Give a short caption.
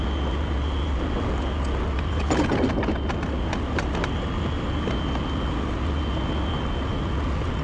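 Diesel engine of a 50-ton rotator tow truck running steadily as the truck creeps forward towing a telehandler behind it on a line.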